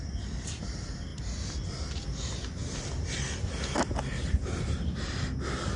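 Forceful rhythmic breathing, sharp puffs of breath in a quick, even rhythm, from a man doing fast Hindu squats (dand-baithak style sapate). A single sharp knock about three and a half seconds in is the loudest sound.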